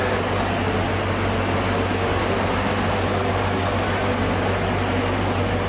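Steady low mechanical hum under a continuous wash of background noise, with one short click about five and a half seconds in.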